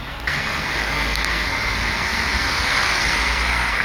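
Street traffic noise: a steady hiss of passing cars over a low rumble, which gets louder about half a second in.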